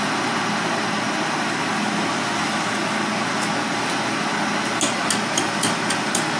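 Steady low mechanical hum, with a quick run of about seven light clicks of a knife against a cutting board, starting about four and a half seconds in.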